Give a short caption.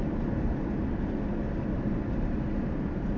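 Steady road and engine noise inside a moving car: a low rumble with a faint steady hum.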